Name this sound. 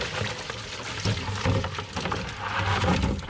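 water pouring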